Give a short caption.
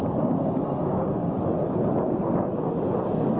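Military fighter jet flying a display overhead.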